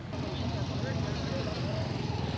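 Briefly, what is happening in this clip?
Street ambience of road traffic with indistinct voices in the background.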